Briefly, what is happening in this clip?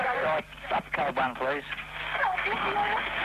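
Recorded police radio traffic: voices over a narrow, crackly two-way radio channel.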